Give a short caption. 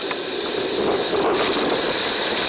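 Hurricane-force wind and rain battering the palm fronds and a trail camera's microphone.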